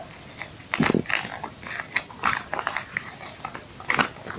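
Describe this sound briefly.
Scattered plastic clicks and short rustles from a Yo-Kai Watch toy being handled.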